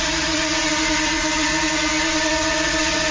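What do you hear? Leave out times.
DJI Mini 2 quadcopter hovering on its original stock propellers: a steady whine of the spinning props and motors over a rushing hiss of air.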